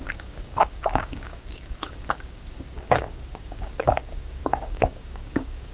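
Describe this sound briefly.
Close-miked eating of madeleines: biting and chewing with irregular crunches and wet clicks of the mouth, a few sharper crunches standing out.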